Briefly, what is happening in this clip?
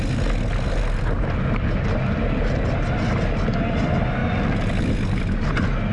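Steady wind buffeting on a bike-mounted action camera's microphone, with knobby mountain-bike tyres rolling over a dirt trail, while riding an electric mountain bike.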